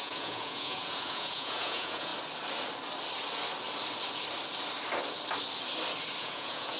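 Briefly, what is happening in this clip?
High-velocity pet dryer blowing a steady rush of air through a dog's coat, with a few short knocks.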